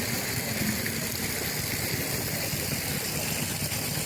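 Motor scooter engine running steadily at idle.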